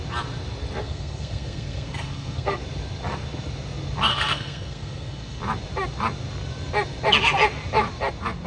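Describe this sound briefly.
A flock of flamingos honking.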